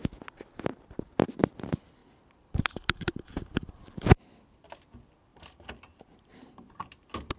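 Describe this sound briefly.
Clicks and knocks of an EV charging cable's plastic connector being handled and plugged into an MG5 EV's charge port behind the front grille badge, in several clusters.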